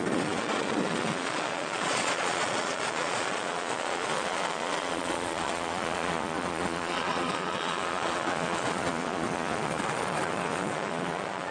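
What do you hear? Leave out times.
City street traffic noise from passing cars and engines.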